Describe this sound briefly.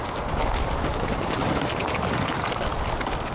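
Blue jays hopping and pecking in dry wood chips and leaf litter: a run of irregular light taps and rustles.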